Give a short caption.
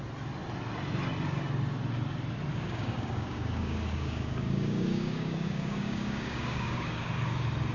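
Motor vehicles passing on a road, a low engine hum that swells and fades several times as they go by.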